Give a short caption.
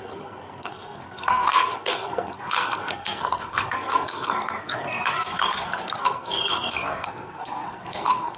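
Close-up crunching of hard dried clay being bitten and chewed: many sharp, crisp cracks in quick irregular runs.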